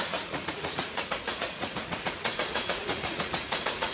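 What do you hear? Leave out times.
Steel wheels of a CSX coal train's cars clicking over a jointed rail, a steady clickety-clack rhythm as car after car rolls through.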